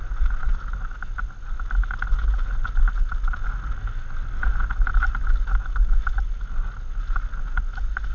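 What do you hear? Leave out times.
Mountain bike ridden fast down a dirt singletrack, heard from a helmet camera: wind rumble on the microphone over the steady rattle of the bike.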